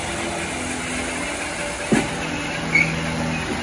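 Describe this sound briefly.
Merseyrail Class 508 electric multiple unit running into the platform and slowing to a stop, with a steady hum of motors and running gear.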